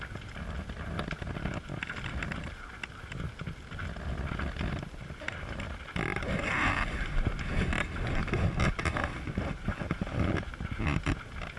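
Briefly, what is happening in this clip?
Wind buffeting the microphone: a low rushing noise that rises and falls in irregular gusts.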